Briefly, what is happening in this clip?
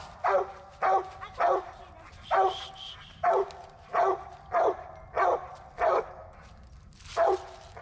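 Original Mountain Cur squirrel dog barking at the base of a tree, a treed bark telling the hunter a squirrel is up the tree.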